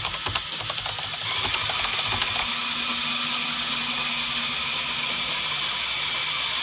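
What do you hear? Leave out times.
Electric motor and plastic gear train of a battery-powered Lego Technic vehicle running, a steady whirr with gear clatter.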